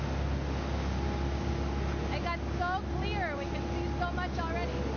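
Tour boat under way at speed: a steady low rumble of the engines with the rush of wind and churning wake water. About halfway through, a voice calls out briefly with a rising and falling pitch.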